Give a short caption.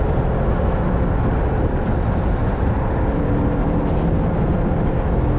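Kawasaki Vulcan S 650's parallel-twin engine running under steady wind rush at riding speed.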